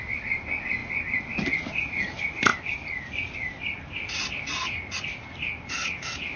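A steady run of high, quick chirps, about five a second. Four short hisses of a WD-40 aerosol spray, two at a time, come about two-thirds of the way in, with a few light clicks of metal parts.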